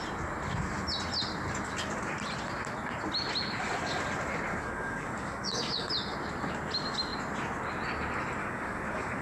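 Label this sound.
birds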